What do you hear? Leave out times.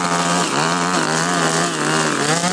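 Husqvarna 542RBS 42cc two-stroke backpack brush cutter running with a 2.4 mm nylon-line trimmer head, its engine pitch rising and falling as it cuts short grass.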